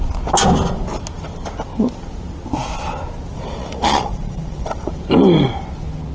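A man coughing from a lingering illness: a sharp cough about half a second in, another about three and a half seconds in, and a louder one near the end whose voiced tail falls in pitch.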